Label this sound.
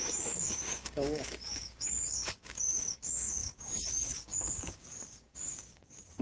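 dog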